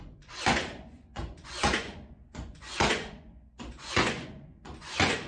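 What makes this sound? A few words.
nail gun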